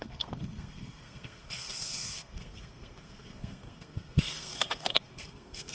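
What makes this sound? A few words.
garden sprayer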